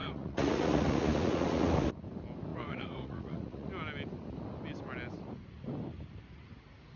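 Spillway floodwater rushing down rocky rapids, a steady rushing noise, with wind buffeting the microphone. About half a second in, a strong gust blasts the microphone for about a second and a half, then cuts off suddenly.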